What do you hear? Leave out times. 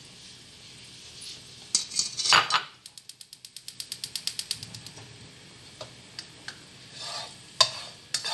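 Chopped garlic sizzling in hot oil in a non-stick wok while a plastic spatula stirs it, knocking and scraping against the pan in irregular taps.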